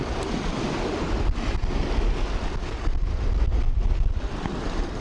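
Wind buffeting the microphone: a steady rushing noise with a deep rumble underneath.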